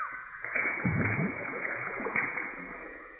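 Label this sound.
bird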